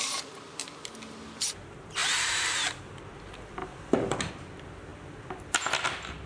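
Cordless drill-driver running in three short bursts, its motor whine rising and falling, as it backs out the nuts holding an electric skateboard's rear truck. Sharp clicks and a knock of small metal parts between the bursts.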